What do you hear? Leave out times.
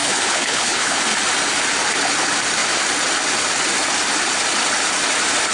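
Steady rush of running water: an even, unbroken hiss with no breaks or changes.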